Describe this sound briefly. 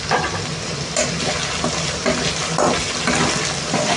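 Onions and whole spices frying in oil in a metal kadai with a faint steady sizzle, while a metal spatula stirs them.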